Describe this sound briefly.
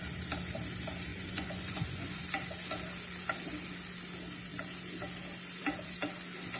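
Chopped onions and tomatoes sizzling in hot oil in a nonstick frying pan, with a wooden spoon stirring and tapping against the pan in short scrapes and clicks.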